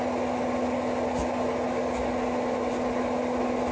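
Steady electrical hum with a constant hiss underneath, and a few faint clicks.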